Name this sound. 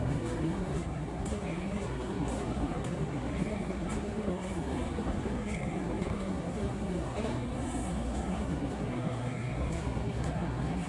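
ferry engine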